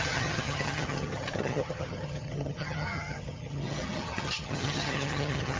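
Off-road dirt bike engines running and revving, with people's voices over them.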